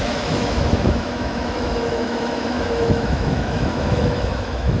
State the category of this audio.
Sound effects > Vehicles